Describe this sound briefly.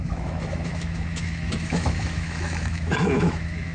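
Fishing boat's engine running with a steady low hum.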